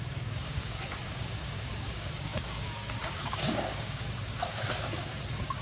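Water splashing and sloshing as young monkeys swim and play in a shallow pool, with a few short sharp splashes, the loudest a little under three and a half seconds in, over a steady background noise.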